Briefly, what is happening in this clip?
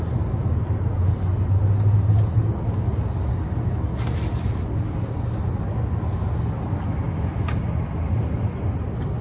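A steady, high-pitched chorus of insects, a continuous shrill drone, over a low steady rumble.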